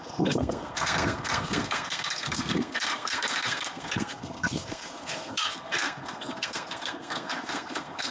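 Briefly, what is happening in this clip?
A ratchet wrench clicking in quick runs as the bolts holding a gas grill's side-burner tray are loosened.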